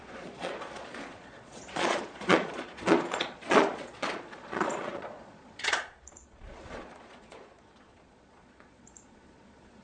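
Hatfield .410 single-shot break-action shotgun being handled and loaded: a run of loud knocks and rattles, then one sharp metallic click about five and a half seconds in, followed by a few faint ticks.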